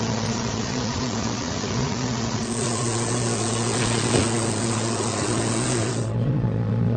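Water spraying from a handheld shower head onto a tiled shower wall, a steady hiss that cuts off suddenly a little before the end, leaving a low steady hum.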